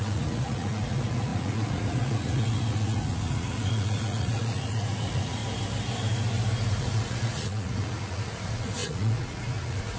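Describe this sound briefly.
Box Chevy's Vortec engine being started: a few knocks and clicks.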